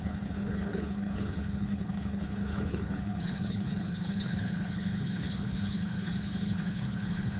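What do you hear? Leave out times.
Small benchtop metal lathe running with a steady motor hum as it spins a cast metal pawn in its chuck.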